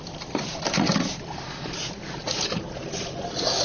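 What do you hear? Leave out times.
Water bubbling and sloshing inside the box of a fog-making sculpture, with a few knocks.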